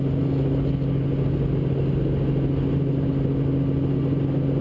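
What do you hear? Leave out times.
Robinson R44 Raven II helicopter heard from inside the cockpit: the steady drone of its six-cylinder Lycoming engine and rotors, with a constant low hum, running at steady power as it turns close to the ground.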